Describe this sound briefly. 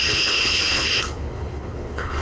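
Vape pen being drawn on.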